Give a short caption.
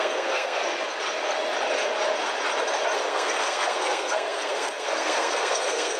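Cars of a Union Pacific work train rolling past, with a steady clatter of wheels over the rail joints.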